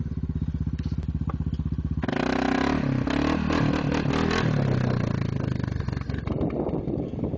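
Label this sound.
ATV engine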